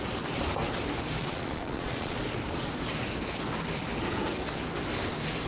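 A whiteboard being wiped with a cloth: a repeated hissing rub, about two back-and-forth strokes a second.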